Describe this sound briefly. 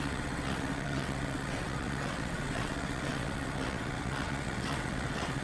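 A steady, low mechanical hum of an idling engine, holding constant throughout with no rhythm or change in pitch.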